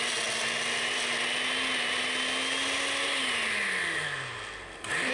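Countertop glass-jar blender running, blending ice cream and milk; its motor hum rises slightly in pitch, then winds down and stops about four and a half seconds in, and starts up again just before the end.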